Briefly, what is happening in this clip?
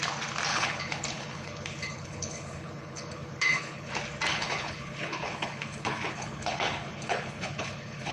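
Whole spices frying in hot oil in a stainless-steel pot, with small scattered pops and crackles.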